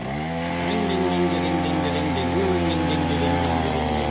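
Mini dirt bike's small engine revving up about half a second in, then running steadily at high revs as it pulls away carrying two riders.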